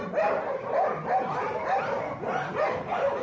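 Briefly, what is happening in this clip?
A dog yipping and barking in rapid, repeated short calls.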